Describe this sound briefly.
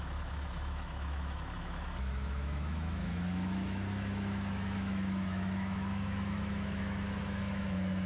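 Heavy truck engine running steadily.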